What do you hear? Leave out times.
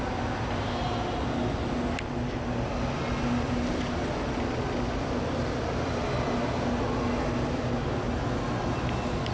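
Steady low rumble and hiss of background noise, broken by a handful of sharp clicks.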